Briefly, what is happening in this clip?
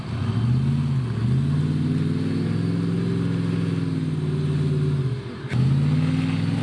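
Jeep Grand Cherokee's 4.7-litre V8 revving in repeated surges under load in deep mud, its pitch rising and falling over and over.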